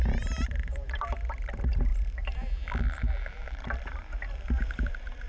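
Pantropical spotted dolphins heard underwater: whistles gliding up and down, short clicks and rapid click trains, over a steady low rumble of moving water.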